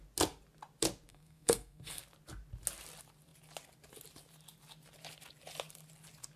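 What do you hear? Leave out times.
Hands squeezing, stretching and folding a large mound of glossy black slime, giving sticky crackles and pops.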